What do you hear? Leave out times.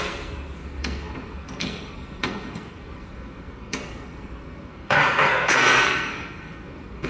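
Sharp metallic clicks and knocks of a T-handle wrench on the PV input terminals of a hybrid solar inverter as the cable connections are tightened, a handful of separate strikes.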